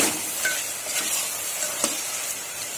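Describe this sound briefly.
Steel spoon stirring potato and onion sabzi in an aluminium pot, with irregular clinks and scrapes of the spoon on the pot over a steady sizzle of the frying masala.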